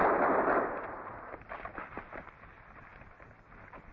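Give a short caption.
Battle gunfire: rapid rifle and machine-gun shots crackling throughout.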